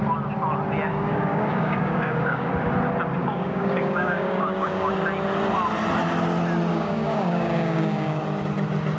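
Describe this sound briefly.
A pack of racing hatchback engines running hard as the cars pass on the circuit, several engine notes rising and falling together as they brake and accelerate.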